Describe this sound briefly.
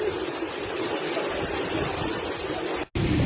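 Waterfall plunging onto rocks: a steady, even rush of falling water.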